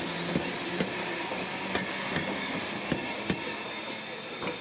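Oigawa Railway 16000 series electric train (ex-Kintetsu express car) rolling slowly into the station, its wheels knocking over rail joints in an uneven series of sharp clacks over a steady hiss. The clacks stop and the sound drops away near the end as the last car passes.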